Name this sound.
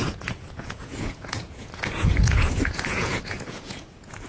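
nursing kitten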